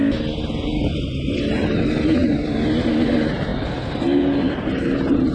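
2019 KTM 300 XC-W TPI two-stroke dirt bike engine running under way on a trail, its pitch rising and falling as the throttle is worked, over a steady low rumble.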